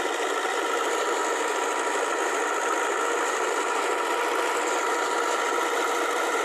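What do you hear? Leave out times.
Massey Ferguson tractor's diesel engine running steadily as the tractor pulls through a flooded paddy field on a steel cage wheel, growing louder as it comes closer.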